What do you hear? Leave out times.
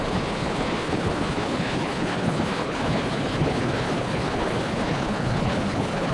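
A waterfall rushing in a steady, dense roar of falling water. The flow is heavy, swollen by rain.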